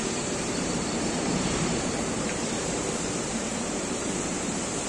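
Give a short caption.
Steady industrial din of a scrap-metal smelter hall: a dense, even hiss with a faint machine hum underneath and no distinct crashes of falling metal.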